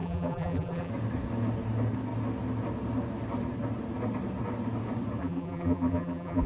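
Charcoal ball press running: a steady, even mechanical hum from its roller drive, with faint rattling and clicks on top.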